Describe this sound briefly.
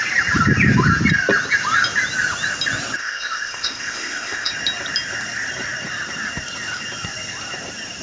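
Outdoor ambience of insects droning steadily.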